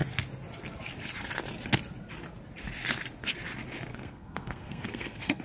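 Handling of a plastic CD jewel case and its paper booklet: a few sharp plastic clicks and soft paper rustles as the booklet is taken out and opened.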